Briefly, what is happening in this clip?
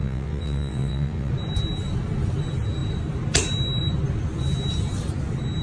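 Steady low hum of a kitchen extractor hood.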